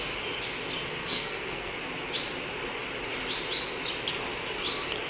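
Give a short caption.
Small birds chirping.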